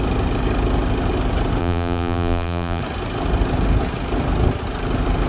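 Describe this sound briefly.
Heavy diesel engines of a bulldozer and dump truck running under load.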